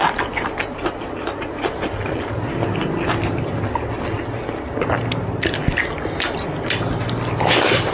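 A person eating soft food: chewing with many quick wet mouth clicks, and a louder bite about seven and a half seconds in as a mouthful of fried egg goes in.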